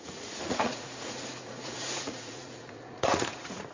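Cardboard boxes of frozen fish fillets being handled and set down on a counter: light knocks and rustles, the loudest knock about three seconds in, over a low steady hum.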